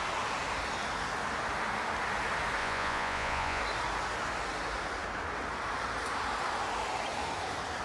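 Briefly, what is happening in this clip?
Road traffic on a multi-lane city street: cars passing one after another, a continuous wash of tyre and engine noise that swells and eases as each group goes by.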